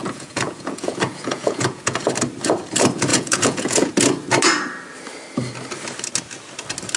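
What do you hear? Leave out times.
Rapid small clicks and rattles of fingers twisting plastic wire nuts and handling wires in a dishwasher's electrical junction box, disconnecting the electrical supply. The clicking runs thick and busy.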